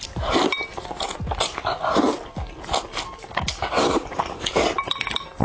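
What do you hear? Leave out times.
Close-miked wet chewing and slurping of soft, sauce-soaked braised pork belly, with light clicks of wooden chopsticks against the plate and rice bowl.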